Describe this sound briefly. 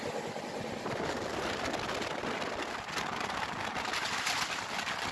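Express passenger train running at speed, heard from inside a coach.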